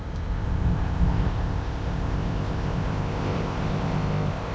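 Semi-truck's engine droning steadily with road and tyre noise while driving on a highway, heard inside the cab.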